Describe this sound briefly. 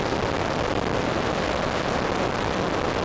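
RC F-14 Tomcat model in flight, picked up by its onboard FPV camera: a loud, steady rush of motor noise mixed with wind on the microphone.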